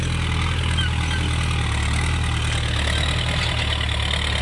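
Ford 6610 tractor's four-cylinder diesel engine running steadily.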